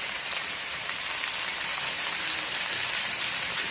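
Asparagus and garlic sizzling in butter in a hot frying pan, a steady high hiss.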